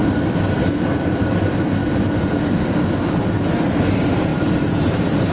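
Steady roar of a glassblowing studio's glory hole burner and blowers, running without a break.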